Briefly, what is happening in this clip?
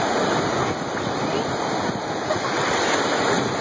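Ocean surf breaking and washing through shallow water at the shoreline: a steady rushing noise.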